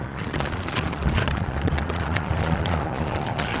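Crackly rustling of a paper takeout bag and its contents being handled, with many short crinkles over a steady rush of wind on the phone's microphone.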